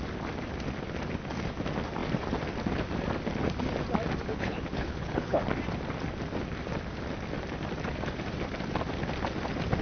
Tausendfüssler - heima®t Talfinger Uferstrasse Einsteinmarathon
Die Läufer des Einsteinmarathon 2014.
heima®t - eine klangreise durch das stauferland, helfensteiner land und die region alb-donau
Ulm, Germany